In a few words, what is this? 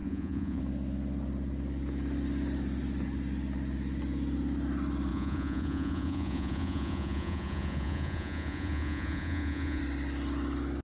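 turboprop aircraft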